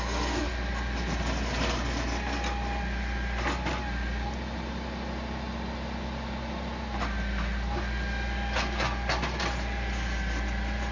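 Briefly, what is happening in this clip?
Hitachi hydraulic excavator's diesel engine running steadily under a constant whine.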